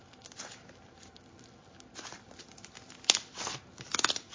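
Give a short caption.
Slime OG's Kawaii Squish, a thick, clay-heavy butter slime, being pressed, stretched and pulled apart by hand: irregular soft pops, clicks and tearing sounds.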